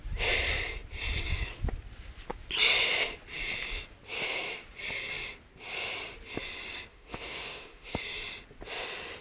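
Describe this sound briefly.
A person panting hard while climbing steep steps.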